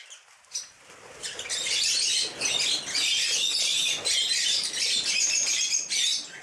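A flock of peach-faced lovebirds chattering with dense, shrill, high-pitched calls that start about a second in and carry on; a flutter of wings near the start as the birds leave the feeding tray.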